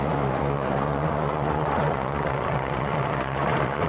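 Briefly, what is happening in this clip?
Boeing 787-9 jet airliner's turbofan engines running at low power as it taxis onto the runway: a steady hum and whine with several held tones.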